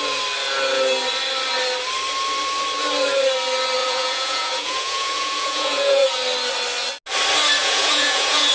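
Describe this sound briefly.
Angle grinder with a thin cutting disc cutting through grey PVC drain pipe, its motor whine wavering as the disc bites and the pipe is turned.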